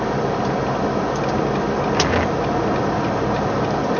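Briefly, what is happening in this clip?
Steady engine and tyre noise inside a truck cab on a snow-covered road.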